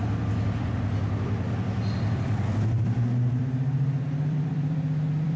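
Class 55 Deltic locomotive's twin Napier Deltic two-stroke diesel engines running under power as it draws slowly away from the platform. The engine note steps up in pitch about halfway through and holds at the higher note.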